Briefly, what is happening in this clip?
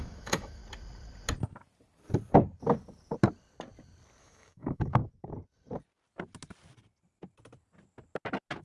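A series of separate wooden knocks and thumps at uneven spacing.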